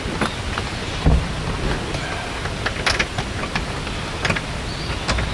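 Scattered light clicks and taps, with one duller knock about a second in, from hands handling hinge hardware and screws inside a plastic boat-seat base.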